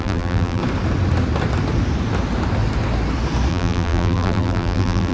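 Steady rain over city street traffic, with car tyres hissing past on the wet road.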